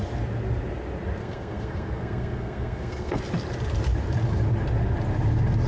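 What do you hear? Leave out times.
A truck's diesel engine running at low speed while it manoeuvres to park, a steady low rumble that swells and eases.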